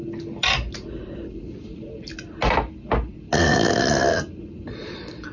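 A woman burping after gulping lemonade: a couple of short sharp sounds, then one long burp of about a second a little past halfway through.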